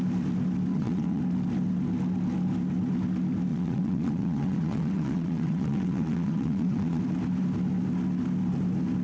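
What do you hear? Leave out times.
Motorboat engine running at a steady speed close by, a constant low hum with a rapid even pulse.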